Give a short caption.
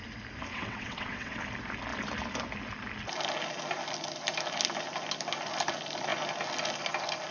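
Pot of water at a rolling boil, with a wooden ladle clicking against the pot as it lowers eggs in and stirs them.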